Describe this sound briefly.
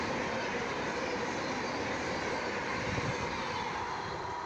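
Coaches of the New Delhi–Howrah Rajdhani Express passing close by at about 130 km/h, a steady loud rush of wheels on rails.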